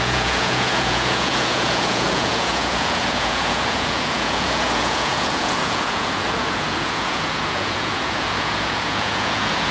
Avenue de Châtelaine, Genève, Suisse - Morning traffic, entrance Park Hentsch
Un matin après la pluie. On entend le trafique des voitures et des transports publiques.
One morning after the rain. We hear traffic in cars and public transport
Rec: Zoom h2n - processed